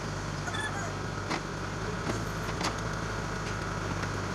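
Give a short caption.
Backhoe loader's diesel engine running steadily.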